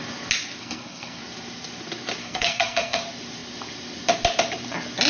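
Plastic clicks and knocks from Medela breast-pump bottles being unscrewed from their pump connectors and set down on a stone countertop, including a quick run of small clicks a little past halfway through. A short plastic rustle near the end as the milk storage bag is handled.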